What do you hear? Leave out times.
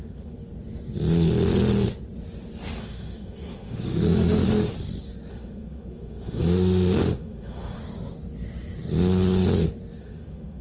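A nine-week-old Bluetick Coonhound puppy snoring loudly in its sleep.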